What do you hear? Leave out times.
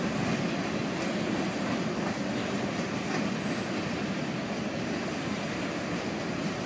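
Freight cars of a mixed freight train rolling past: a steady rumble of steel wheels on the rails.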